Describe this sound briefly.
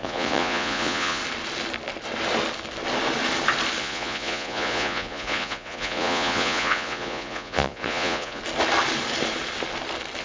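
Soapy car wash sponges squeezed again and again in soapy water, the suds and water pressed out with each squeeze.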